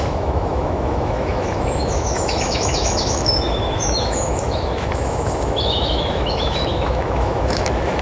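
A songbird singing a rapid run of short, high notes for about five seconds over a steady low outdoor background noise, with a sharp click near the end.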